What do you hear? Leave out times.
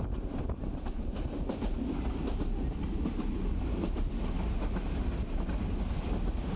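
Karotoa passenger train running, heard from inside a coach: a steady rumble of wheels on the rails.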